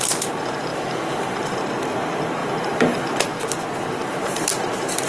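Rubber bands being stretched and snapped onto a rolled paper tube, with paper handling: a handful of short light snaps and rustles scattered over quiet room tone.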